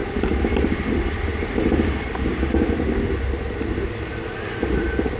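Wind rushing over an action camera's microphone in flight on a tandem paraglider: a steady low rumble with irregular buffeting crackles.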